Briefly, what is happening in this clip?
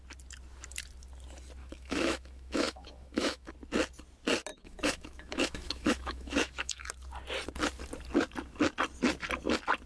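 Close-miked eating sounds: chewing with crunches and many irregular wet mouth clicks.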